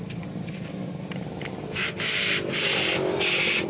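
Compressed-air blow gun fired in short hissing blasts into a motorcycle fuel-system part, blowing out water that contaminated the fuel. The blasts start about halfway through, around four of them with brief gaps between.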